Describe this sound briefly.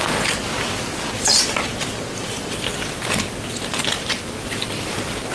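Playing cards being handled and laid down on a glass-topped table: a string of light, irregular snaps and flicks over a faint room hiss.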